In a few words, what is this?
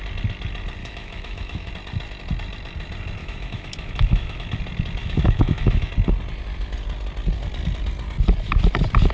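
pruning saw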